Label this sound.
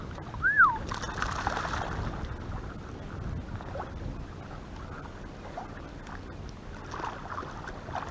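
splashing water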